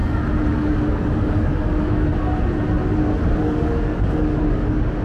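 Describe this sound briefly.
Steady shopping-mall background noise, with a constant low hum running through it.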